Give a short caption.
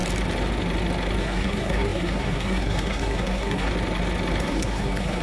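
Massey Ferguson 3070 tractor's diesel engine running steadily, driving the forestry cable winch that drags ash logs across the snow.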